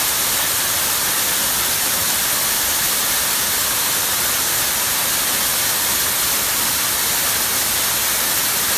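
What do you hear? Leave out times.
Steady rushing spray of a waterfall pouring down a mossy cliff.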